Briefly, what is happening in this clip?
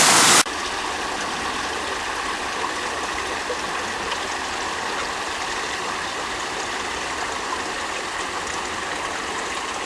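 Small waterfall splashing steadily over rock into a pool, loud and close.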